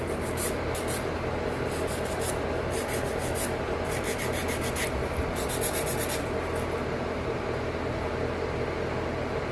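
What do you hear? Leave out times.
Hand-held nail file rasping back and forth along the edges of long painted artificial nails, in runs of quick strokes with short pauses between them, over a steady low hum.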